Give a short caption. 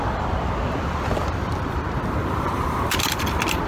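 Steady hum of distant road traffic.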